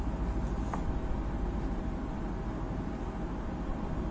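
Steady low background rumble, with light rustling of a thin wrapping bag as a boxed activity pack is handled and a short click about half a second in.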